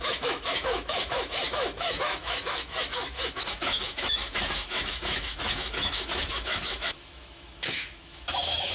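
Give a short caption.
Hacksaw cutting through an Epson S21 inkjet printer's chassis in quick, steady back-and-forth strokes.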